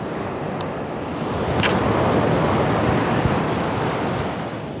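Ocean surf breaking on a sandy beach: a wash of noise that swells in the middle and eases toward the end.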